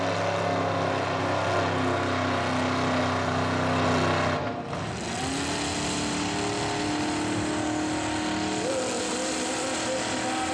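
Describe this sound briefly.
Mud truck engines running hard under the load of a pulling sled. The first engine runs at a steady, loud, high-revving drone.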